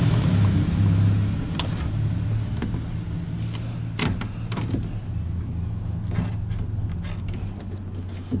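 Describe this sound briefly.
A motor vehicle passes close by.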